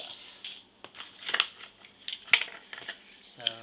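Hands handling a stack of scrapbook paper pads and small ribbon spools on a wooden table: a few sharp taps and paper rustles, spaced irregularly.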